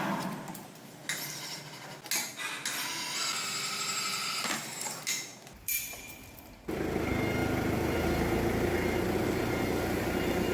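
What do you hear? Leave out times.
Metal workshop sounds: a brief scraping burst.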